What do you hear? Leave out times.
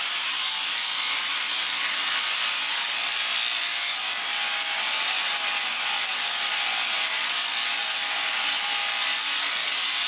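Overhead-drive sheep shearing handpiece running steadily, its cutter and comb clipping through a ram's fleece with a continuous high buzzing hiss.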